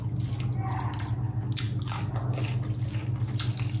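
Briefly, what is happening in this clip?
Close-miked wet chewing and lip-smacking of a mouthful of rice and curry, with fingers squishing and mixing rice and curry on a steel plate, in many short clicks and smacks over a steady low hum.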